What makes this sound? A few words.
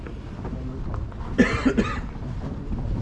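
cough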